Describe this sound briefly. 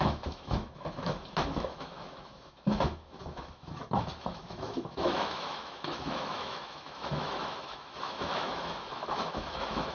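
A cardboard shipping box being opened by hand: scattered scrapes and clicks of cardboard and tape.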